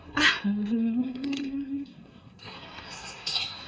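A person humming a short phrase of a few notes that step upward, after a brief breathy sound. Near the end comes a soft hiss with faint high chirps.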